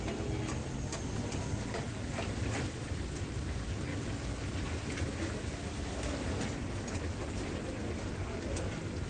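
Chapli kababs and eggs deep-frying in a large karahi of hot oil: a steady, dense sizzle with scattered sharp pops.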